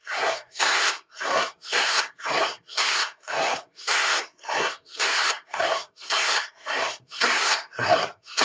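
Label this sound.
hand plane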